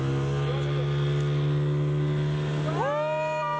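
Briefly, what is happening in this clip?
A speedboat's 30 hp outboard motor running at high speed.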